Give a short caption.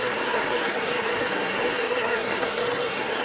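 A few light clicks.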